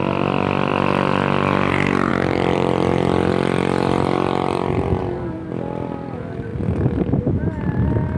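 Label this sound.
motor scooter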